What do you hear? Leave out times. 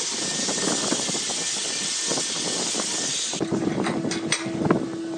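Angle grinder with a buffing wheel running against a steel axe head cut from a motorcycle brake disc: a steady motor whine under a loud hiss.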